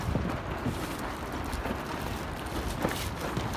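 Wind rumbling on the microphone, with light irregular knocks and clatter from a Laser dinghy's aluminium spars and rigging being handled.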